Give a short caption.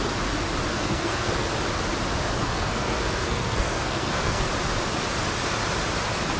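Strong wind blowing steadily, a continuous even rushing hiss.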